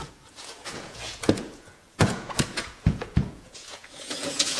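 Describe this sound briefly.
Split cedar rails knocking and thunking as they are fitted into the mortises of wooden gate stiles: a string of irregular wooden knocks.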